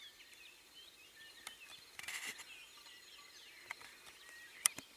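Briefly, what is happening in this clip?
Outdoor ambience at a feeding site, filled with many short high chirping calls and squeaks.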